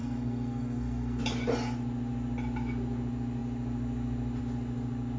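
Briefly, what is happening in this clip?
A microwave oven running with a steady electrical hum while warming bread, with a spoon clinking and scraping as food is served from a nonstick pan onto a plate.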